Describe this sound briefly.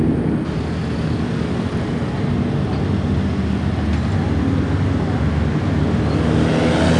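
Boeing 737-800 jet airliner passing overhead, its CFM56 turbofan engines giving a steady rumble.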